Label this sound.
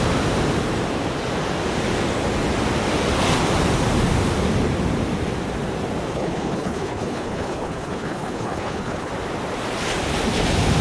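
ocean waves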